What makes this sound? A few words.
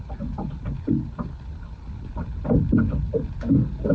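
water on hull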